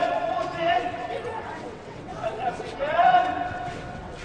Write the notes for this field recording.
Kom el Deka (Kom el Dik) is a popular area in Alex, hidden in the center part of the city, between its most luxurious streets. The area is famous becouse is populated by black Egyptian, mostly coming from the south of the country.